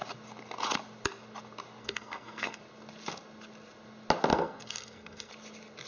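Plastic wrapping crinkling and rustling as a small part is unwrapped and handled, with a few sharp clicks and knocks. The loudest is a quick double knock about four seconds in. A steady low hum runs underneath.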